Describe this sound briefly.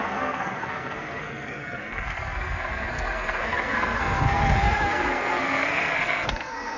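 Electric motor and gear drivetrain of a Traxxas TRX-4 RC crawler whining, its pitch rising and dipping with the throttle.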